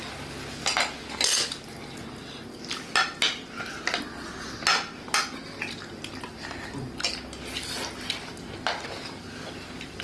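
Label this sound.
cutlery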